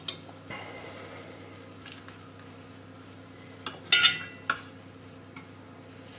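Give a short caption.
A metal fork and spoon clinking against a frying pan and a stainless steel serving dish while cooked artichokes are lifted across.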